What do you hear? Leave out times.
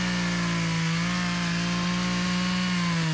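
Gas chainsaw revving high while cutting away brush and small limbs.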